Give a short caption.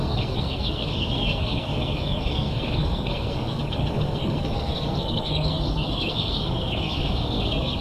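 Many small birds chirping and chattering together.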